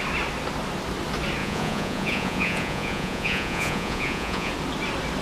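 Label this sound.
bird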